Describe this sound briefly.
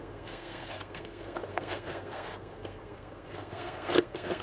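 Cardboard retail packaging handled and opened by hand: rubbing and scraping of the box and its insert, with scattered taps and knocks.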